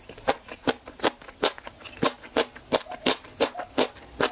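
A person chewing close to a clip-on microphone: a steady run of wet mouth smacks, about two to three a second.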